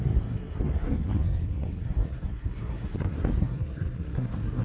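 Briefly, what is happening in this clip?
Wind buffeting the microphone: a loud, continuous low rumble that rises and falls in gusts.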